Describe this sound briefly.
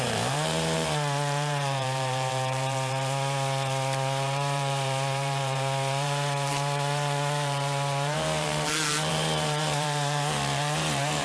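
Holzfforma G660 two-stroke chainsaw with a Bulletproof Performance aftermarket muffler, cutting into a large tree trunk.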